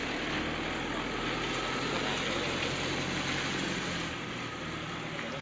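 A motor vehicle driving through shallow floodwater: a low engine hum under a steady hissing splash of water, which cuts off sharply shortly before the end.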